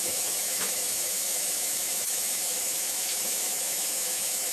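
Steady low hiss of background noise, with a few faint, soft ticks.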